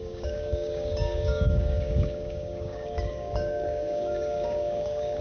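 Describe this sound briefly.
Several steady ringing tones sounding together, chime-like, one of them pulsing, with short higher notes coming and going.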